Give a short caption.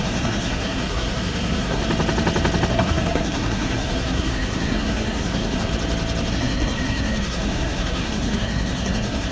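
Military helicopter in flight, heard from inside the cabin with the side door open: the rotor's steady beat under a constant turbine whine and rushing air.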